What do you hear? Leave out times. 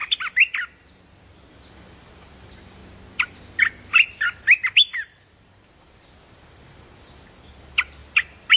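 A caged decoy songbird, which the title calls 'nok krong ta daeng' (red-eyed cage bird), sings short bursts of rapid chirping notes.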